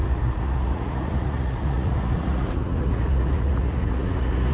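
Steady wind rumble on the microphone and road noise from riding a custom electric scooter along a street. There is no engine note, as the scooter's motor is electric.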